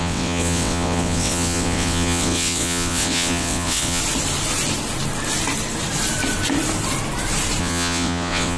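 Hands mixing raw fish pieces with spice masala in a stainless steel bowl: soft squishing and rubbing, with scattered sharp clicks and taps against the steel bowl.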